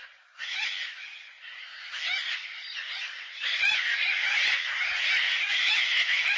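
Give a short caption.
Gang-gang cockatoo calling.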